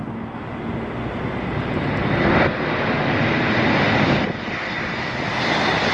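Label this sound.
turboprop aircraft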